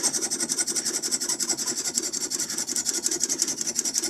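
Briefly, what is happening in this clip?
Hand hacksaw sawing through the metal chucking spigot of a model engine flywheel held in a lathe chuck, with quick regular strokes.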